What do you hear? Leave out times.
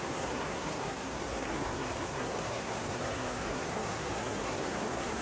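A rocky mountain stream rushing over stones and shallow riffles: a steady, unbroken rush of water.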